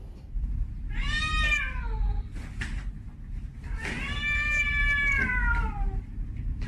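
A calico cat meowing three times in drawn-out calls, the middle one the longest. Each rises and then falls in pitch. Low rumbling background noise runs underneath.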